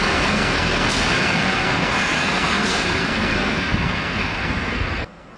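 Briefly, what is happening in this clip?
A train running through the station.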